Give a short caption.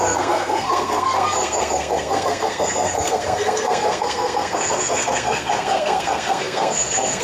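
16mm-scale live-steam garden railway locomotive chuffing in a fast, even beat as it hauls its coaches. A child cries faintly in the background.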